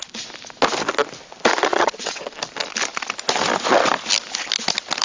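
Snowboard boot, binding and glove crunching and rustling in packed snow while strapping in, an irregular run of crackling scrapes and clicks close to the microphone.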